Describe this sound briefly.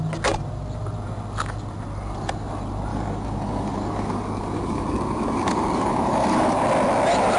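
Skateboard wheels rolling on asphalt, growing steadily louder as the board approaches.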